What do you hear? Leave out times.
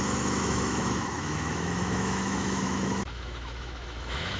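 Heavy truck engines running through several short scenes.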